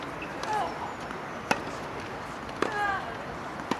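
Three sharp strikes of a tennis racket on the ball, about a second apart, in a rally.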